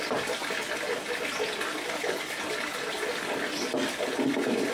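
A plastic cable tie handled and pulled around a bonsai's roots and rock: a few sharp plastic clicks, the loudest about four seconds in with a short run of smaller ones after it, over a steady rushing background noise.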